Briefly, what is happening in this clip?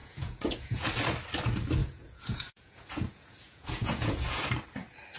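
Whole ripe apricots dropped one at a time into water in an aluminium kadhai: a string of short, irregularly spaced plops and knocks.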